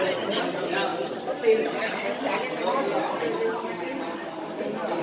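Background chatter of many people talking at once at surrounding tables, with no single voice standing out and a few brief clicks.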